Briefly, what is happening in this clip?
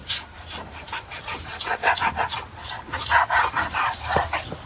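Kitchen knife slicing beef innards on a wooden cutting board: irregular scraping strokes.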